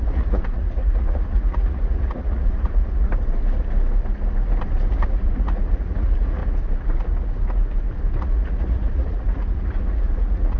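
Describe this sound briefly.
Chevy Silverado 4x4 pickup driving over a rough, rocky dirt road, heard from inside the cab: a steady low rumble of engine and tyres with frequent small knocks and rattles as it goes over the rocks.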